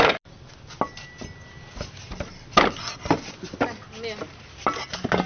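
A wooden pestle strikes once in a clay mortar, then a cleaver chops pieces of fish on a wooden chopping board in a few separate, spaced-out strokes, the loudest about three seconds in.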